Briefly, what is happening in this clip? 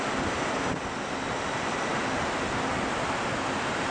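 JR Central 211 series electric train drawing slowly into a platform, with a steady running noise of wheels on rails and a faint hum.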